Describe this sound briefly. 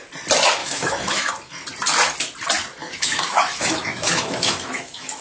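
A baby splashing water in a plastic infant bath tub, in irregular bursts of splashes.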